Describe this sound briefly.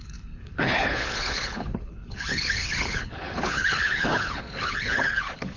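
Spinning reel working against a hooked bonefish.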